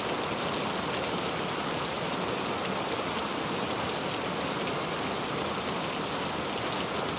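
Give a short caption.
A steady, even hiss that does not change throughout.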